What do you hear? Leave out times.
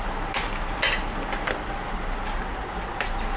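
Cardboard packaging being opened and handled by hand inside a microwave oven.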